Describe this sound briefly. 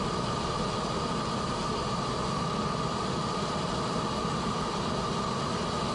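Propane weed-burner torch running steadily: a loud, even hiss with a faint steady whistle, aimed into a pile of wet brush to get it burning.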